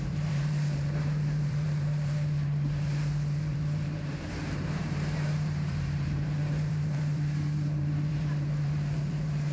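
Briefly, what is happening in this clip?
Motorboat engine running at a steady pitch while underway, with the rush of water and wind on the microphone over it.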